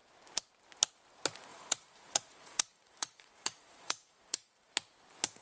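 Bear Grylls Ultimate Survival Knife, a fixed-blade knife, chopping into a tree limb in a steady run of sharp strikes, a little over two a second.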